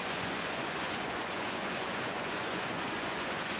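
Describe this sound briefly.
Water churning and splashing steadily at the edge of the ice: a continuous, even rushing with no breaks.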